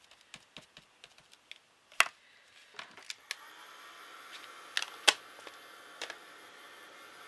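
Light, quick taps of a small ink applicator dabbing ink onto card, with one louder knock near the middle. About three seconds in, a craft heat gun switches on and its fan blows steadily over the wet ink.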